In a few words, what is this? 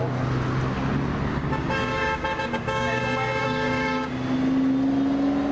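car engine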